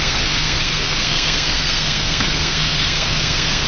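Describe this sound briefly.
Steady hissing noise with a low hum under it.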